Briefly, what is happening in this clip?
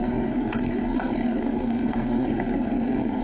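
Steady rumble of a camera riding along a brick-paved path, with scattered sharp clicks and rattles.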